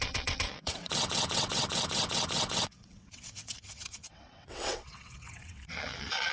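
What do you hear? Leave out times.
A run of sounds from cooking caramel syrup in a stainless steel pan.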